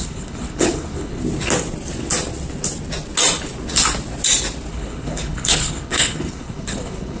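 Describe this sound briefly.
Close-up hand-eating sounds: fingers tearing roti and working through egg curry on a plate, making a string of sharp, sticky clicks and crackles.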